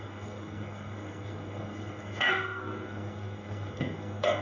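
Stainless steel pot lids clanking against the rims of steel pans as they are lifted off and set back: one sharp ringing clank about halfway through, then three quicker clinks near the end.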